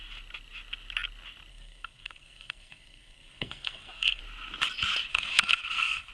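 A domestic cat licking its fur: small wet clicking licks, scattered irregularly. About three and a half seconds in, louder rustling and scraping takes over as the cat gets up and moves.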